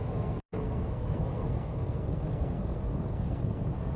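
Steady low road and engine rumble inside an SUV's cabin cruising at highway speed. The sound cuts out completely for a split second about two-thirds of a second in.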